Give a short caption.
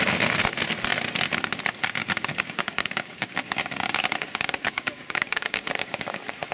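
Ground firework set piece spraying showers of sparks.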